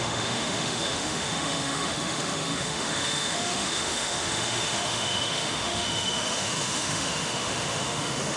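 Jet aircraft engines running, heard as a steady, unbroken noise with a faint high whine.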